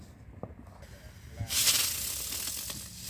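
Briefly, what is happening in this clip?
Ground fountain fireworks hissing and crackling as they spray sparks.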